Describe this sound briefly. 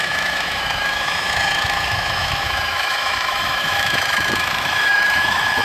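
Handheld portable electric sewing machine stitching the seam between two rolls of hybrid turf, its motor running with a steady high whine.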